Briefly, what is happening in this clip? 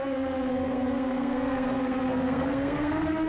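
Walkera Runner 250 racing quadcopter's brushless motors and propellers whining in flight, picked up by its onboard camera.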